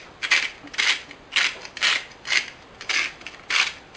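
Hand-held salt grinder being twisted back and forth, grinding salt in short crunching strokes, about two a second.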